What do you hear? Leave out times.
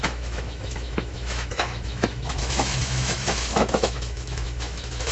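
Hands kneading and squeezing crumbly cornstarch-and-cream dough in a plastic bowl.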